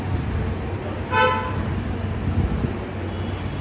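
A single short vehicle horn toot about one and a half seconds in, one flat tone, over a steady low background hum.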